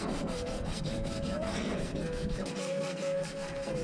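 180-grit sandpaper on a hand sanding block rubbing over cured body filler on car panels, in rapid back-and-forth strokes, shaping the filler smooth.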